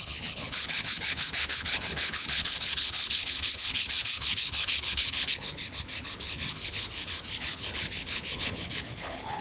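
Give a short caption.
Hand sanding.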